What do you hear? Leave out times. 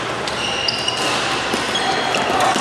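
Badminton rally: shoes squeaking briefly on the court floor and sharp clicks of racket hitting shuttlecock.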